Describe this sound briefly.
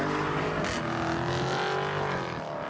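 Tuned Audi RS6 Performance's twin-turbo V8, fitted with an aftermarket exhaust, accelerating hard.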